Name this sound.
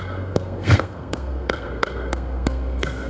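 hand claps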